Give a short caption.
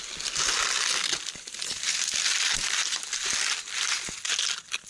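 Dry fallen leaves crinkling and rustling as gloved hands clear the leaf litter and pull up a mushroom.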